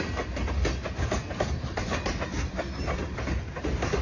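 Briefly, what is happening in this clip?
Train cars rolling past, their wheels clattering steadily over the rails.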